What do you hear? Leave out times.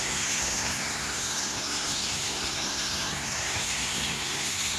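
Car-wash foaming machine (a stainless-steel foam box) spraying a jet of foam from its nozzle onto a corrugated metal wall: a steady, loud hiss.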